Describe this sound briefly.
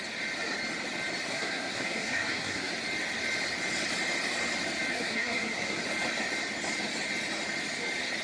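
A BNSF crude oil train's tank cars rolling steadily past, wheels running over the rails and crossing, with a steady high-pitched tone running through the rumble.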